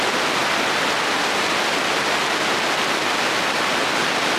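Steady hiss of reception noise on the sound channel of a weakly received amateur television signal.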